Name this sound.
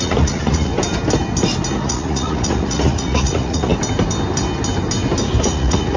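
train cars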